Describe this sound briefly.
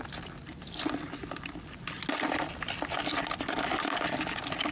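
Wet seaweed being pushed into a plastic bucket of live crabs with long metal tongs: scattered wet rustling and clinks.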